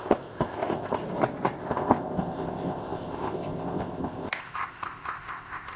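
Skateboard wheels rolling along a concrete sidewalk, clacking over the joints between the slabs. The rolling cuts off suddenly about four seconds in as the board stops, leaving a few scattered clicks.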